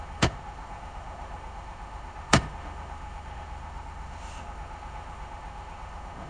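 Two sharp clicks at the computer about two seconds apart, the second louder, over a steady low background hum.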